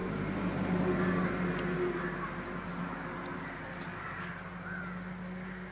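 Birds calling now and then, over a steady low hum.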